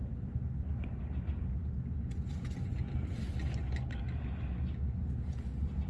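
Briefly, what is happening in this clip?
Low steady background rumble with a few faint, light scrapes and ticks, quiet handling noise around a small animal sitting on a kitchen scale.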